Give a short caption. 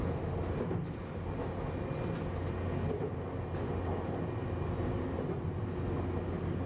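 Chichibu Railway 7500 series electric train running at speed, heard from inside the car at the cab: a steady rumble of wheels on rail with occasional clickety-clack over rail joints.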